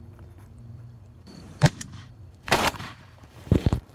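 A sharp crack, then under a second later the louder blast of a Browning Maxus shotgun with a short echo: the shot that drops a Rio Grande gobbler at the decoy.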